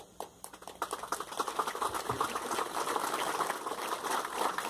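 Audience applauding: a few scattered claps at first, swelling to steady applause about a second in.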